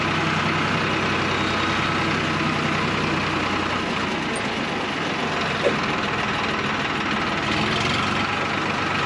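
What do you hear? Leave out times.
Eicher 555 tractor's diesel engine running with a low, steady note.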